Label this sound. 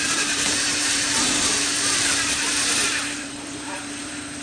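toy motor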